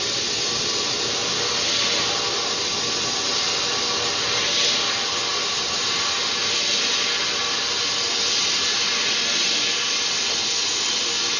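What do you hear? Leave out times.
Sandblasting in a blast cabinet: a steady hiss of compressed air and abrasive grit from the blast gun, striking the toy truck's sheet-metal cab and stripping its old paint and rust.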